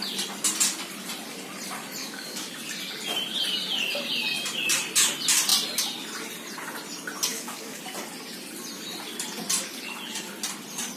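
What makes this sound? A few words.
bird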